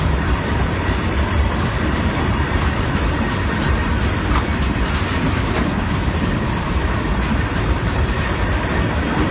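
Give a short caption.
Open-top freight wagons of an Indian Railways goods train rolling past close by: a steady rumble of steel wheels on the rails, with scattered sharp clicks and clanks.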